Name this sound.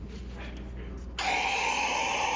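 machine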